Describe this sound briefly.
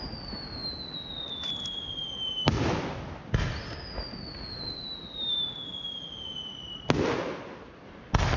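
Aerial firework shells fired and bursting one after another.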